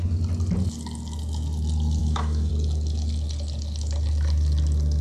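Hot chili oil sizzling and bubbling in a wok as it is stirred with a spatula and poured into a bowl. A sharp click about half a second in, from the gas stove knob being turned, and a steady low hum underneath.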